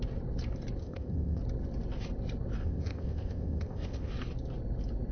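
Close-miked chewing of a bite of a fried fish sandwich, with many small wet mouth clicks, over a steady low rumble inside the car.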